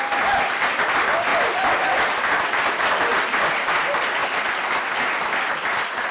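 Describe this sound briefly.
A roomful of people applauding loudly, starting suddenly and slowly tapering off.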